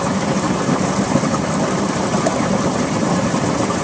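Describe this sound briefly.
A steady, low motor drone with a faint hiss, broken by a few faint clicks.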